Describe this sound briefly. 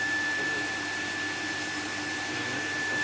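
A 1000 LPH reverse-osmosis water plant running: the steady hum of its electric high-pressure pump with a constant high whine, unchanging throughout.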